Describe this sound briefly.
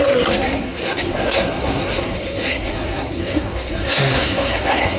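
Indistinct voices in the background of a shop, on and off.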